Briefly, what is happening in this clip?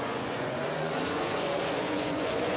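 A field of USAC Silver Crown race cars running laps on a dirt oval, several engines at once, their pitch rising and falling as the cars circle the track.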